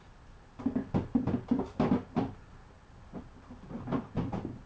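Kitchenware being handled: a quick run of knocks and clunks about a second in, then a few more near the end.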